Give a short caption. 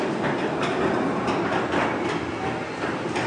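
Steady din of a busy indoor space.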